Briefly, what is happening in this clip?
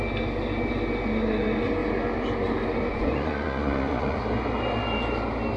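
Cabin sound of a NefAZ 5299 city bus under way: its Cummins ISBe diesel engine running steadily under road and tyre noise.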